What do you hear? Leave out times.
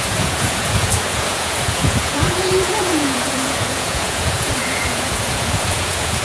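Steady hiss of rain falling over flooded fields, with gusts of wind rumbling on the microphone.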